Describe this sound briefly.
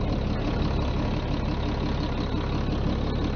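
A front loader's Yuchai diesel engine running steadily at a constant, low speed.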